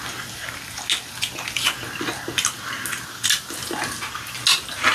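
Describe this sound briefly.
Chopsticks clicking and tapping against ceramic rice bowls and plates, many short sharp clicks at irregular intervals, with soft chewing of fried chicken and rice between them.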